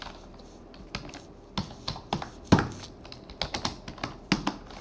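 Keystrokes on a computer keyboard, typing a command in short irregular runs of clicks with brief pauses between them.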